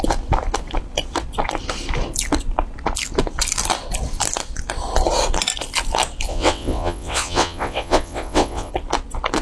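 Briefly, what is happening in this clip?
Close-up biting and chewing of ice cream bars with a hard coloured chocolate shell: a dense run of crisp cracks and crunches as the shell breaks, mixed with wetter chewing.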